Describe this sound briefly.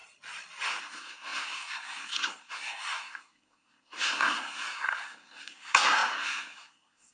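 Wooden tool scraping and rubbing over the surface of a hollow clay form, in uneven stretches of strokes with short pauses between them.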